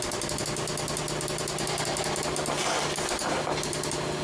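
A computer mouse's scroll wheel clicking rapidly, about ten notches a second for nearly three seconds. A brief soft rustle of handling follows.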